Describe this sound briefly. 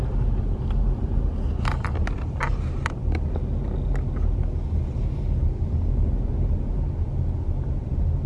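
Car driving slowly, a steady low rumble of engine and tyres heard from inside the cabin.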